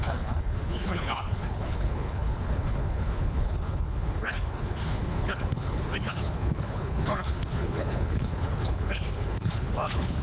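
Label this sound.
football kick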